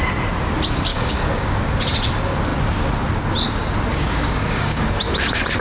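Small birds chirping: short, high, falling notes in quick groups of two or three, then a rapid rattling chatter starting near the end.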